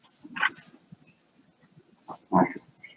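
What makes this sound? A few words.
human voice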